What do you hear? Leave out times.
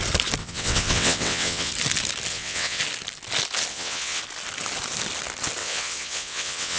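Sheet of crinkly purple plastic crinkled and crumpled in the hands close to the microphone.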